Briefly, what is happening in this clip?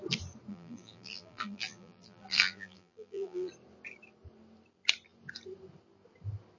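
Close-miked chewing and mouth smacking while eating roast chicken pulled off the bone by hand, heard as an irregular string of short smacks and clicks.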